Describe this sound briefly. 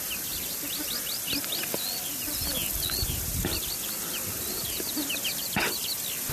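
Small birds chirping faintly and steadily in open grassland, many short up-and-down calls overlapping.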